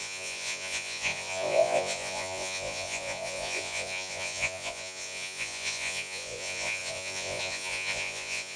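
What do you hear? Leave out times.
Underwater sound heard through a camera's waterproof housing: a steady crackle of fine clicks.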